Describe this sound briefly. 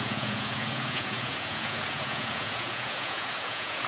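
Water spilling off the rims of a tiered mushroom-bowl fountain and pattering into the basin below: a steady, even splashing hiss, like rain.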